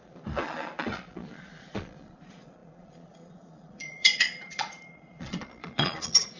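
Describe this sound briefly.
Glass beer bottle being handled and opened: a few clicks and short rushes of noise.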